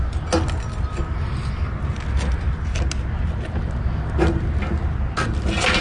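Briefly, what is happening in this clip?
Metal fork and knife carving a whole roasted chicken in a roasting pan, with scattered clicks and scrapes of the utensils against the pan and its wire rack.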